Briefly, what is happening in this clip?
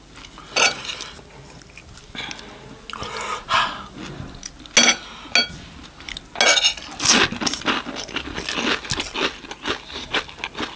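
Close-miked chewing and crunching of chatpate, a spicy puffed-rice snack, in irregular mouthfuls, with a few sharp clicks of spoons against dishes.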